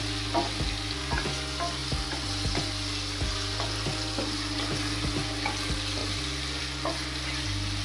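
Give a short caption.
Guava slices sizzling as they stir-fry in oil in a steel kadai over a high flame. A spatula scrapes and knocks against the pan again and again as it turns them.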